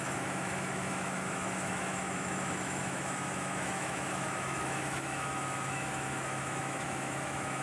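Cedarapids 1900C profiler at work: its 350 hp Detroit Diesel runs steadily under load, loud and unbroken, while the cutter drum grinds up the road surface.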